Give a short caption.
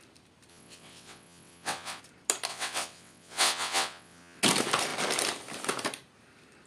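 Dry, hard grain pellets being snapped by hand and rattling into a plastic tray, with a kraft paper bag crinkling. The sound comes in irregular bursts of crackling and rattling, separated by short quiet gaps.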